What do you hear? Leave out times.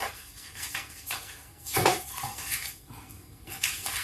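A small white cardboard box being handled and opened: flaps folding back and inner boxes sliding and knocking, in scattered rustles and taps.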